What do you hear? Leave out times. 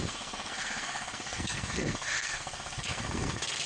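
Yamaha Vino scooter's small engine running with a rattly, jackhammer-like beat, loud with the muffler, the owner thinks, taken off.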